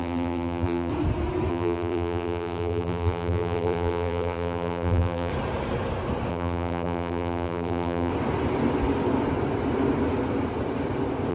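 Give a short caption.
Tokyo Metro 05 series train with a Toshiba IGBT-VVVF inverter accelerating away from the platform.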